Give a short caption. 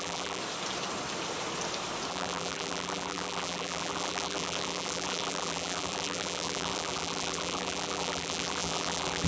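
Steady rain falling.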